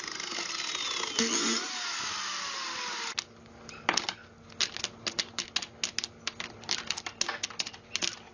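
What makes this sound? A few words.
miter saw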